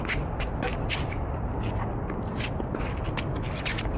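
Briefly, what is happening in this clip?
Tennis rally on a hard court.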